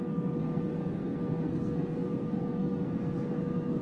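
Steady cabin noise inside an Airbus A320 in flight: an even low rush of engines and airflow, with two steady hums running through it, one in the middle range and a fainter, higher one.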